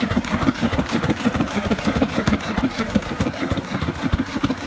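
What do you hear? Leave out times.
Small vintage stationary engine running with a rapid, steady beat.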